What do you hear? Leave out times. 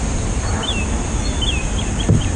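Calm lake ambience with birds chirping.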